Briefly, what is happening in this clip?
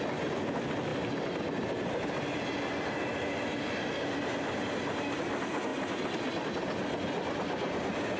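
Empty open-top coal hopper cars rolling past close by: the steel wheels running over the rails make a loud, steady rolling noise, with faint high tones held over it.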